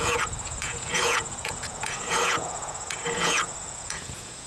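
Small hand file rasping on the steel twine cutter of a square baler's knotter, in short strokes about once a second that grow fainter toward the end. The cutter is being sharpened because, once dull, it fails to cut the twine and the knotter misses knots.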